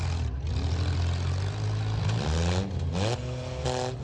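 Demolition derby cars' engines running with a heavy, steady rumble; one engine revs up sharply, its pitch rising, about two and a half to three seconds in.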